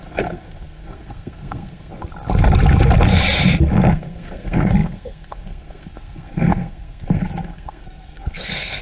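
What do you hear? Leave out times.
A scuba diver breathing through a regulator, heard underwater.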